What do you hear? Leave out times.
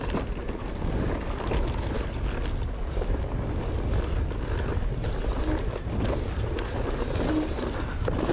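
Mountain bike descending loose, rocky singletrack: a steady wind rumble on the helmet or chest microphone, with frequent clicks, knocks and rattles from the tyres and bike going over rocks and bumps.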